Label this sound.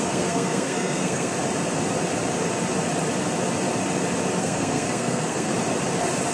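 spoon in pot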